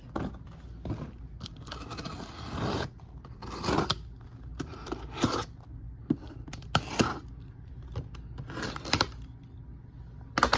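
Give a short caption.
Cardboard shipping case being opened by hand: packing tape scraped and torn and the flaps pulled apart, in a series of short, irregular scraping and tearing bursts.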